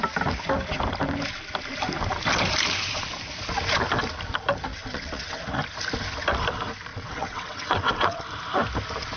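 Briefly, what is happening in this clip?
Water sloshing and splashing around a small sailing dinghy's hull in shallow surf, with wind on the microphone and irregular knocks and splashes as the sailor climbs out and wades the boat in.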